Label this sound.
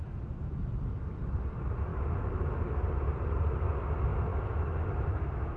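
jet airliner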